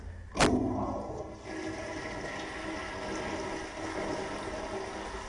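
Tankless toilet with a flushometer valve flushing: a sharp burst about half a second in as the valve opens, then a steady rush of water through the bowl.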